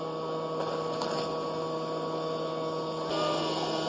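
Steady mechanical drone of a motor or blower running: a constant hum with several steady tones over an even rushing hiss.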